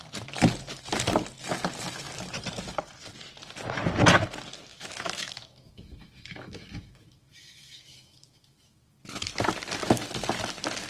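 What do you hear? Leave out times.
Reformed gym chalk being crushed and crumbled by hand in a heap of chalk powder: dense crunching and crackling in long bursts.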